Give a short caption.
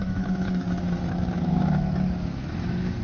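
A fishing boat's outboard motor running.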